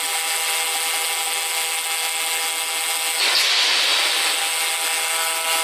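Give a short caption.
YAG laser cutting machine cutting 6 mm steel plate.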